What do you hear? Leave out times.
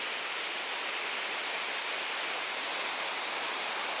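Small waterfall cascading over rocks: a steady, loud rush of white water.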